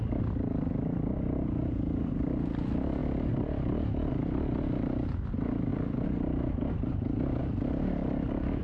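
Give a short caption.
Yamaha YZ450F four-stroke single-cylinder dirt bike engine running at a fairly steady throttle, heard from on board while riding single-track, with a few short clatters over the rough trail.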